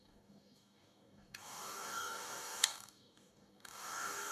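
Rechargeable electric hair clipper switched on: its small motor and blade hum, rising quickly to a steady pitch, then stop with a sharp click about a second later. It is switched on again near the end and spins up the same way.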